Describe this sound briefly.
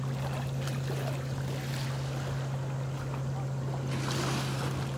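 Lakeshore ambience: a steady low hum under a faint wash of water.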